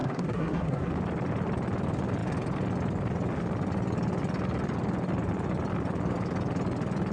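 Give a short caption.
Motorized outrigger boat's engine running steadily while the boat trolls, with water rushing along the hull.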